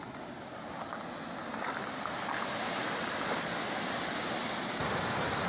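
Steady rushing of water, growing louder, then jumping up sharply about four and a half seconds in: the dam's release pouring from the outlet at the foot of Cow Green Dam.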